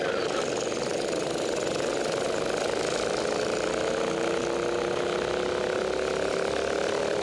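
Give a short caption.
Rental go-kart engine running hard, heard close up from the driver's seat.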